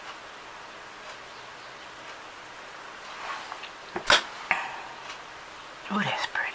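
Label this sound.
room tone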